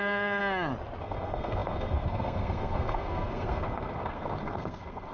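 A cow mooing: one long moo that holds a steady pitch and falls off just over half a second in, then a second, lower moo starting near the end. Between them there is a low steady rushing noise.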